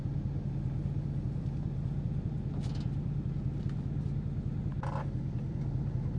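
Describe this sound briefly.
Massey Ferguson loader tractor's engine idling steadily with an even low beat, running smoothly.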